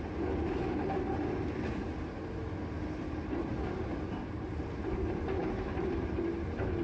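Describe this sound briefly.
Demolition machine working on a concrete building: a steady rumble from its engine and hydraulics, with creaks and irregular knocks of breaking concrete.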